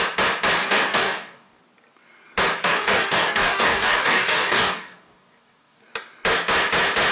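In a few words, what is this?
hammer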